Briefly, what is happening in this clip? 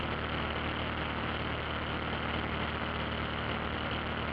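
Light airplane's engine and propeller running steadily in cruise, heard from inside the cabin as an even drone with a rush of air over it.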